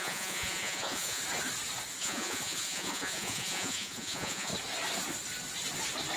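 Brahman-cross cattle feeding from a pile of cut grass: rustling and tearing of grass with irregular short crunches over a steady hiss.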